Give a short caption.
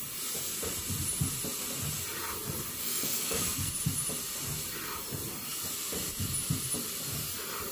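Automatic folding-mask production machine running: a steady hiss over a fast mechanical clatter.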